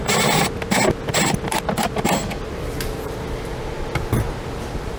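Cordless drill-driver running in several short bursts, driving the screws that hold a speaker to its bracket, then stopping about two and a half seconds in, with a few faint clicks after.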